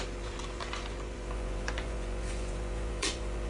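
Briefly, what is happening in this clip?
Teaspoon scooping pool salt out of a bag and tipping it into a container: scattered gritty scrapes and light clicks.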